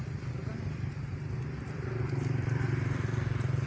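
A low, steady motor hum that grows louder about two seconds in.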